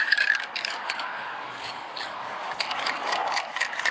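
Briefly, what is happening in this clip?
Aerosol spray paint can being shaken, its mixing ball rattling inside in quick irregular clusters of clicks.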